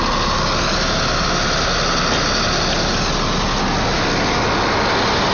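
Blizzard wind blowing hard against the microphone, with a heavy vehicle's engine running steadily underneath. The noise holds at one level throughout.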